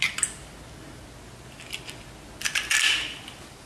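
A hen's egg being cracked and its shell pulled apart over a stainless steel bowl: a few short cracks and clicks just after the start, then a louder cluster of sharp clicks about three seconds in.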